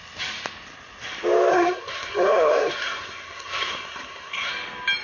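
Steam whistle of Nevada Northern steam locomotive No. 93 giving two short blasts, each a chord of several tones, heard from a distance. Two short blasts are the standard railroad signal for releasing brakes and proceeding. Near the end the locomotive's bell starts ringing faintly.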